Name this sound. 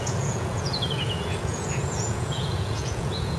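animal call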